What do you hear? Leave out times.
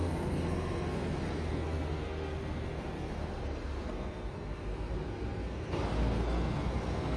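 City buses pulling away in a covered concrete bus interchange, with a steady diesel engine rumble that swells as a bus accelerates.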